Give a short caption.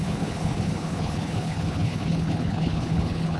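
6.2-litre direct-injection marine V8 idling steadily on a test stand.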